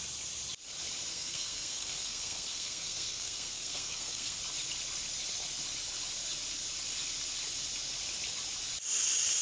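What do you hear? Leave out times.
Onions frying in oil in a pan, a steady sizzle that jumps louder and softer at several edits, with a few small taps and scrapes of a wooden spatula.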